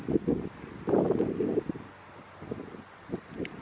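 Wind buffeting the microphone in uneven gusts, a low rumbling that swells and drops away, with a few faint high chirps from small birds.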